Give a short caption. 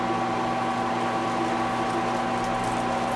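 Milling machine running in back gear, at slow spindle speed, with a one-inch end mill cutting down into an aluminium plate: a steady hum with a few constant tones.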